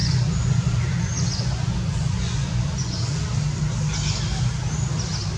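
Outdoor background: a steady low rumble under short, high chirps that recur every second or so.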